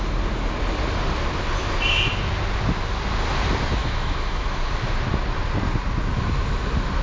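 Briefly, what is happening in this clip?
Car driving along a road.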